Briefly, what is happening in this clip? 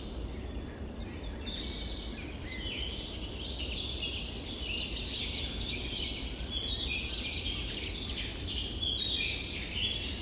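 A dense chorus of many small birds chirping and singing without pause, over a low steady rumble.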